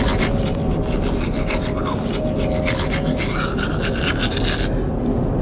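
A toothbrush scrubbing teeth in quick back-and-forth strokes, stopping about five seconds in.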